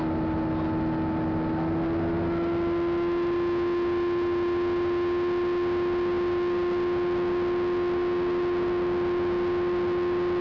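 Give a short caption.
Lightwing light aircraft's engine and propeller running steadily in cruise, heard loud from inside the cockpit.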